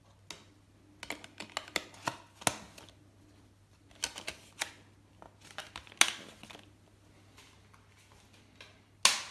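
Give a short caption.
Plastic Blu-ray cases and discs being handled: scattered clicks and taps in quick clusters.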